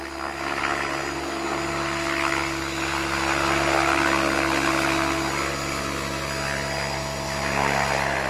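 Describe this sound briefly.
Electric RC 3D helicopter flying.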